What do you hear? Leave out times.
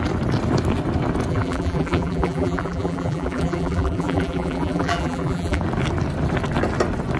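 Soup boiling in an electric hot pot, a steady bubbling hiss, with a few sharp clinks of a metal ladle against the pot.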